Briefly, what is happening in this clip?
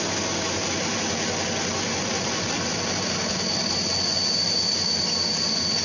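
Steady running noise of an EP07P electric locomotive moving along the line, heard from inside its cab.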